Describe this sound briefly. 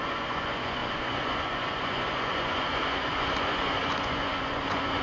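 Yamaha MT-15's single-cylinder engine pulling in fifth gear at speed.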